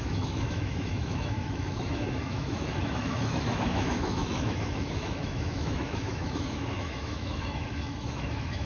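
Double-stack intermodal freight train's container well cars rolling past at a grade crossing: a steady low rumble of wheels on the rails, with the crossing's signal bells ringing beneath it.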